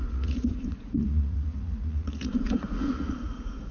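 Flathead screwdriver scraping and clicking against the gear-shift knob's plastic base and metal retaining clip as it is twisted to work the shift boot loose. Faint irregular clicks, with a sharper knock about a second in.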